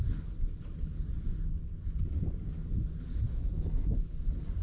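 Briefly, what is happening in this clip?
Wind rushing over the microphone on a moving chairlift: a steady low rumble with a few short clicks and knocks.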